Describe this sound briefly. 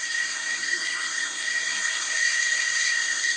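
Small 4-channel electric RC helicopter flying, its motor and rotor giving a steady high-pitched whine.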